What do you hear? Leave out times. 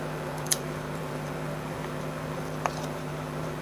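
A steady low electrical hum, with three faint light ticks spread through it as the copper winding wires on the motor stator are handled.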